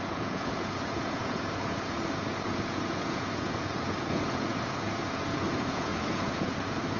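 Tractor engine running steadily while the tractor drives along a road.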